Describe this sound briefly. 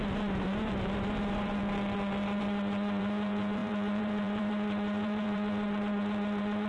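FPV drone's electric motors and propellers whining steadily.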